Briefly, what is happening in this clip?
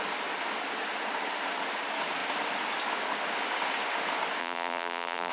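Steady rain falling, an even hiss that keeps up without a break.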